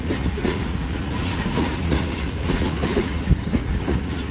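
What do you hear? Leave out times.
Freight container wagons rolling past close by, their wheels clattering continuously over the rail joints.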